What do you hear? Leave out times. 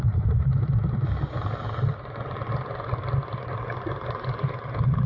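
Scuba diver breathing through a regulator underwater.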